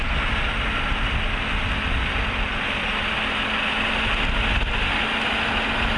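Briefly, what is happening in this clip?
Lockheed C-130 Hercules' four turboprop engines at takeoff power as the aircraft rolls, lifts off and climbs away: a loud, steady drone with a deep rumble.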